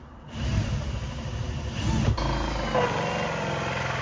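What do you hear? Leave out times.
Cordless drill with a hole saw cutting through a wooden stud, running steadily.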